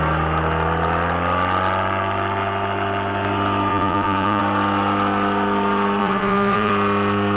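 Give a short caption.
Rotax 447 two-stroke engine of a powered parachute running steadily.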